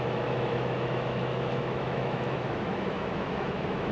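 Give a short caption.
Mitsubishi L200 2.4 DI-D four-cylinder turbodiesel pulling hard under full acceleration at around 3,000 rpm, heard inside the cabin with road and wind noise. The pitch creeps up slowly.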